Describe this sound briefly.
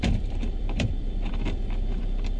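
Steady low rumble of a car idling, broken by three sharp knocks as a frozen windscreen wiper arm is lifted and slapped back against the glass to knock the ice off its blade.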